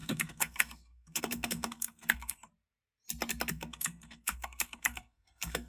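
Typing on a computer keyboard: rapid keystrokes in four short runs with brief pauses between them.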